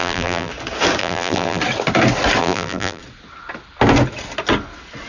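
White plastic bucket holding a potted orchid being handled and moved, with irregular scraping and knocking, then set down with a sharp knock about four seconds in and a smaller knock just after.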